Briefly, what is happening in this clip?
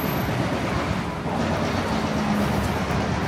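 Street traffic on a rain-wet road: a steady wash of passing engine and tyre noise.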